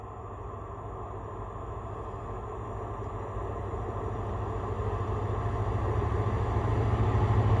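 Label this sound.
diesel train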